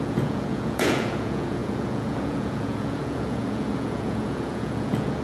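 Batting practice in an indoor cage: a steady hum with a few sharp knocks of baseball bat and balls, the loudest about a second in with a short ringing tail, and a smaller crack near the end as the batter swings.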